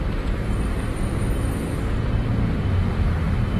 East-Gate, Hsinchu City - Traffic Noise
Traffic Noise, Sony PCM D50 + Soundman OKM II
Dong District, 東門圓環